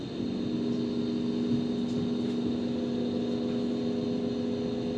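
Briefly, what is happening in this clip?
Hong Kong Light Rail car running along the track: rumbling wheel and rail noise.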